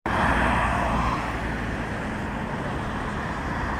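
Road traffic on a city boulevard: a steady rush of car engines and tyres on asphalt as cars drive past, a little louder in the first second or so.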